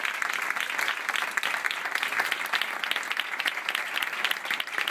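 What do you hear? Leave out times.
Audience applauding, starting suddenly and keeping up steadily as a dense stream of hand claps.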